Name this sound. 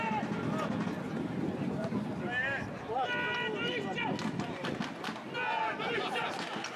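whistle, voices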